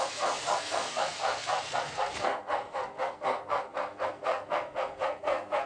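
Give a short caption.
Sound-equipped HO-scale model of an 0-8-0 steam switcher.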